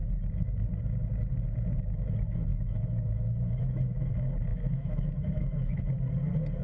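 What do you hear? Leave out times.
Can-Am Commander UTV driving along a gravel track, heard close to the front wheel: a loud, steady rumble of engine and tyres on gravel.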